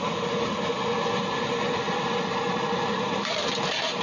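Petrol pressure burner of an NVA field kitchen running steadily under the pots. Near the end, a short clatter of aluminium cooking pots knocking as they are stacked into one another.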